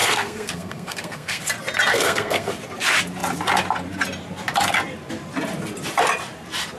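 Scrap metal and found-object sculpture pieces clinking and clattering as they are handled and shifted among the pile, in irregular knocks with the loudest about 1.5, 2.5, 4.5 and 5.5 seconds in.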